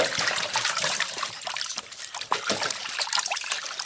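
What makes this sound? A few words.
washing vegetables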